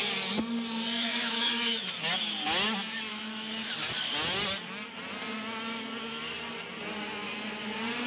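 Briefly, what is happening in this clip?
Several dirt bike engines revving as the motorcycles ride the track, the pitch climbing and dropping repeatedly as riders open and close the throttle, with more than one engine heard at once.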